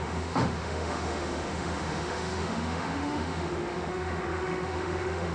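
Caterpillar 259D3 compact track loader's diesel engine running steadily, its pitch drifting up and down slightly as the loader works. A single sharp knock about half a second in.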